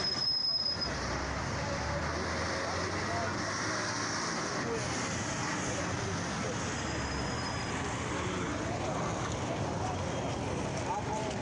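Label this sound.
traffic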